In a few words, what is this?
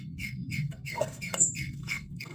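bird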